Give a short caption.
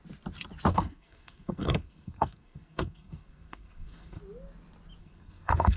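Rough stones knocked and scraped together as they are set by hand into a dry-stone wall: a string of sharp stone-on-stone clacks.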